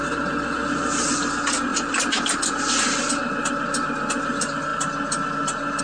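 Kia Bongo's diesel engine idling steadily, heard from inside the cab. A quick run of light clicks comes about one and a half seconds in, and faint regular ticking, about two or three a second, follows.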